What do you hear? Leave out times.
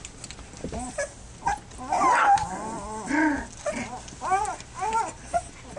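Three-week-old Standard Schnauzer puppies making short, high-pitched whining calls that bend up and down in pitch while they tussle.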